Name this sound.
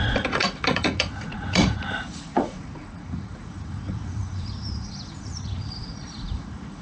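wrench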